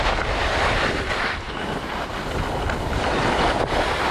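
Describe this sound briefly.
Wind buffeting the camera microphone of a downhill skier.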